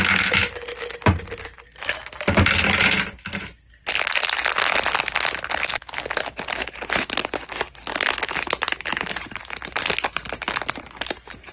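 Gummy candies tumbling out of a glass jar onto a wooden platter, the glass clinking and ringing, in two pours over the first few seconds. From about four seconds in, a plastic candy bag crinkles steadily as it is handled, stopping near the end.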